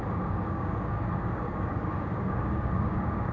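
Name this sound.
train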